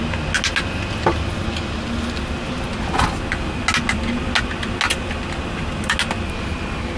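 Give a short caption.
Sharp plastic clicks, about a dozen scattered and some in quick pairs, as the snap-in clips along the edge of an all-in-one PC's rear housing are pried loose.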